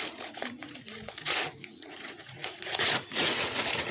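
Paper and plastic packaging crinkling and rustling as a present is unwrapped, in irregular bursts, loudest about one and a half seconds in and again around three seconds in.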